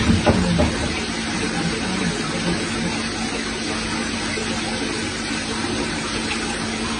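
Water running steadily in a large aquarium, an even hiss with a faint steady hum underneath.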